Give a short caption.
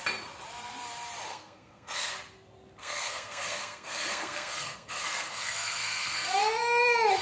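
Electric motors of a radio-controlled toy excavator whirring in several short runs with brief pauses as the boom and arm move.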